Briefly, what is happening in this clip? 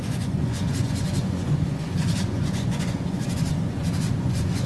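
Stamping sponge dabbing and rubbing ink onto cardstock in quick strokes: a dense run of soft scratchy taps.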